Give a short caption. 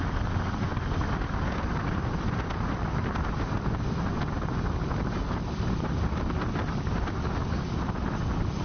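A Honda Splendor NXG 100 cc motorcycle's single-cylinder four-stroke engine running steadily while riding, with wind rushing over the microphone.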